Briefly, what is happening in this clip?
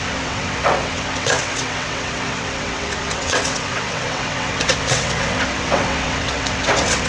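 Kitchen knife slicing a small red onion on a plastic cutting board: scattered sharp taps of the blade against the board, some louder than others, over a steady electrical hum.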